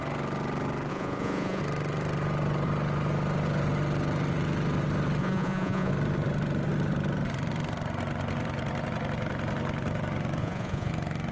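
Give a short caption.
Single-cylinder diesel engine of a two-wheel walking tractor running steadily under load as it hauls a trailer through sticky mud. Its note changes abruptly a few times.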